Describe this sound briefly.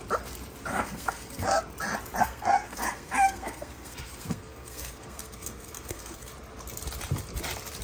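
Young bulldogge puppies yipping.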